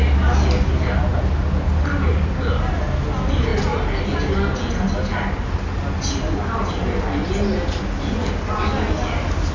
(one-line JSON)
{"title": "Zuoying Station - Waiting", "date": "2012-03-03 15:51:00", "description": "in the Station platforms, Station broadcast messages, Train traveling through, Rode NT4+Zoom H4n", "latitude": "22.68", "longitude": "120.29", "altitude": "6", "timezone": "Asia/Taipei"}